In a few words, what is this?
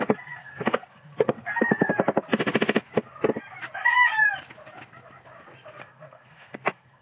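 chicken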